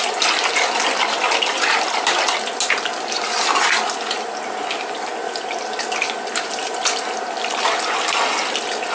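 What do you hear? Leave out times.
A slotted spoon stirring thick, cheesy shell pasta in a pot, with scattered scrapes, clicks and soft squelches, over a steady rushing hiss and a faint hum.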